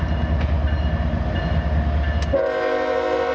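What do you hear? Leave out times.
Diesel locomotive of a CSX freight train approaching and passing, its engine rumble growing louder.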